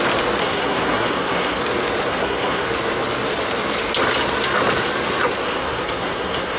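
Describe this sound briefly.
Car driving on a wet road, heard from inside the cabin: a steady hiss of tyres and road noise that slowly fades.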